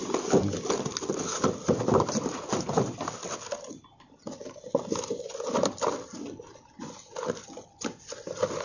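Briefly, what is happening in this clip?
Paper and cardboard packaging of a twelve-shot firework cake being unfolded and pulled open by hand.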